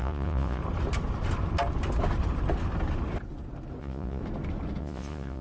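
Cabin noise of a Dodge Coach House Class B camper van driving on a gravel road: a steady rumble of tyres and engine with a few sharp knocks and rattles. About three seconds in it drops suddenly to a quieter, steady low hum.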